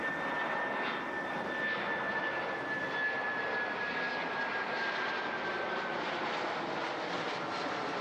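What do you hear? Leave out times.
Airbus A330-300's twin jet engines at takeoff climb power as the airliner passes overhead and climbs away.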